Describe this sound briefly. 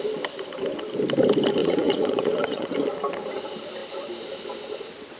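Scuba diver breathing through a regulator underwater.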